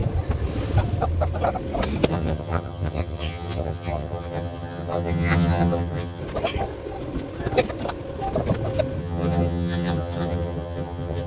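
Scattered light knocks and clinks of a steel bumper being handled and lined up against a truck's front, with a louder bump about five and a half seconds in. A bird calls in the background.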